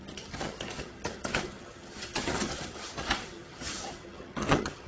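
Plastic wrap and packing on a boxed TV rustling and crinkling as it is cut and pulled open, in irregular crackles with a few sharper rips, the loudest near the end.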